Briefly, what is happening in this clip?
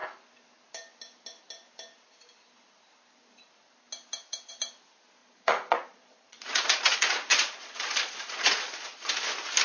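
Cornflakes poured from a plastic bag into a glass canister.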